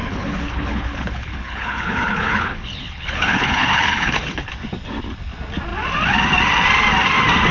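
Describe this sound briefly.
Electric motor and geartrain of a Traxxas TRX-4 scale RC crawler whining in bursts as it drives over leaves and plant stalks.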